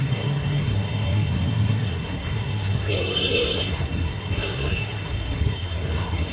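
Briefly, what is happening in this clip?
Street traffic: a low, uneven rumble of passing vehicle engines.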